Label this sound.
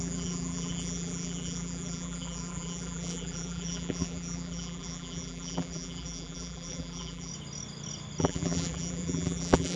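crickets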